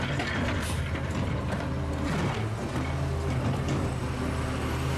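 Natural-gas-powered automated side-loader garbage truck running steadily, with clattering from its hydraulic arm as it grabs and lifts a wheelie bin.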